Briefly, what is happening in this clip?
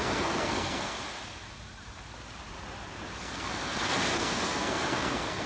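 Small waves breaking on a sandy beach and washing up the shore.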